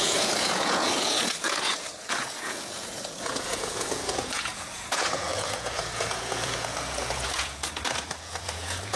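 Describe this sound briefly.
Skateboard wheels rolling over rough pavement, broken several times by sharp clacks and slaps of the board hitting the ground.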